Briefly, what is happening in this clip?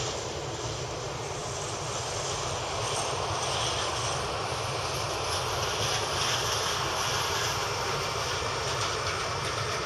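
Boeing 747-400 jet engines running steadily at low taxi power as the four-engined jumbo jet rolls along the taxiway.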